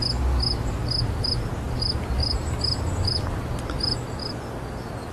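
A cricket chirping in a steady rhythm, about two and a half short high chirps a second, which stops about four seconds in.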